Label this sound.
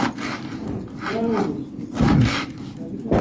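knocking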